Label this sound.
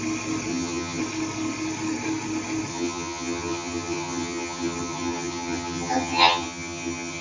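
background noise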